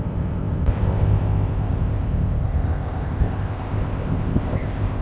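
Double-decker tour bus riding through city traffic, heard from the open top deck: a steady low rumble of engine and road noise. A faint high whine sets in about two seconds in.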